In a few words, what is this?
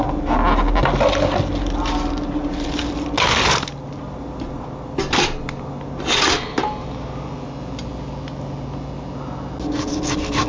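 knife chopping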